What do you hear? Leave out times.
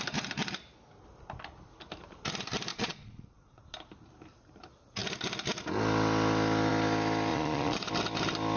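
Pneumatic impact wrench working a car wheel's lug nuts: clicks and a couple of short bursts.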